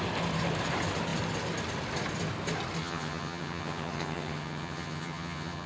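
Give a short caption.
Diesel engines of Hino container trucks running.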